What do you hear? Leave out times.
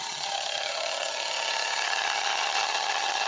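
Slime 12-volt portable tire inflator's compressor running steadily, a whine over a hiss, pumping air through a Schrader valve into the air suspension of a 2003 Mercury Grand Marquis in place of its failed level-ride compressor.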